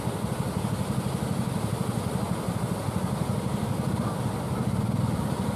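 Fishing boat engines running steadily with a fast, chugging pulse, over the rush of breaking surf. The engine sound grows a little louder about five seconds in.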